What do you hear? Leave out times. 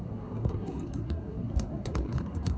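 Typing on a computer keyboard: irregular key clicks in short quick runs, over a faint steady hum.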